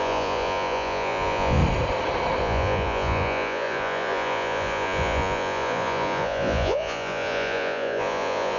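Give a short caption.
Handheld hair dryer running steadily on medium heat, blowing through a comb-style straightening brush attachment as it is pulled through hair: a continuous rush of air with a faint high whine.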